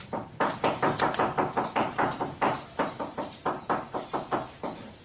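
A quick, fairly even series of light knocks or taps, about four to five a second, growing fainter toward the end.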